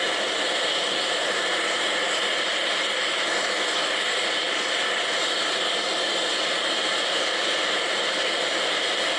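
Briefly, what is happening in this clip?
Steam hissing from an LNER V2 steam locomotive: a loud, steady rush of escaping steam that holds unchanged throughout.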